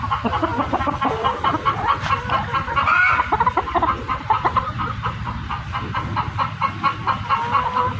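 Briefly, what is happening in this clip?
Chickens clucking throughout.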